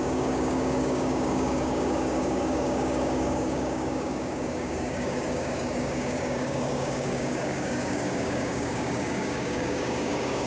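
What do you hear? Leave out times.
Tractor-driven wheat thresher running steadily at full speed, the machine's hum mixed with the tractor's engine.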